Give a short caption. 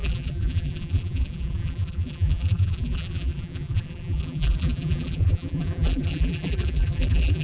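Riding a bicycle on a tarmac road: a steady low rumble of wind on the microphone and tyres on the road surface, with scattered small clicks and rattles.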